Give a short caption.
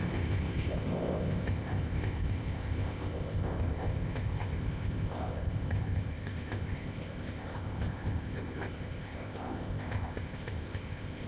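Container wagons of a freight train rolling past close by: a steady, loud, low rumble of steel wheels on the rails, with irregular clicks from the wheels running over the track.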